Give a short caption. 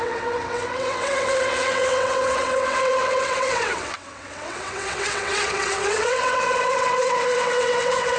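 Radio-controlled carbon-fibre racing catamaran running flat out: a steady high-pitched motor whine with overtones.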